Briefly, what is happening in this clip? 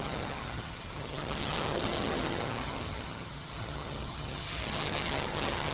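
Small waves breaking and washing up a pebbly sand beach, with wind blowing across the microphone.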